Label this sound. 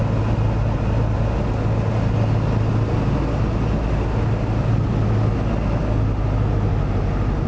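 light aircraft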